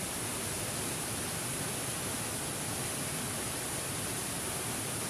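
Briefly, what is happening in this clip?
Small waterfall cascading over rocks: a steady, unbroken rush of falling water with a strong high hiss.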